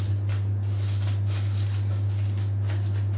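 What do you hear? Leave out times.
Aluminium foil crinkling and rustling in short, irregular handfuls as it is pressed and folded down around the edges of a square baking frame, over a steady low hum.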